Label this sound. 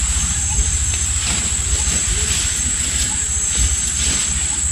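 rooster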